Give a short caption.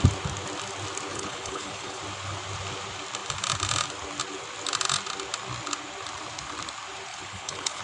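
Short, scratchy scrapes of a small toy-car motor's metal shaft worked against the plastic edge of a phone's back cover to scrape off old glue.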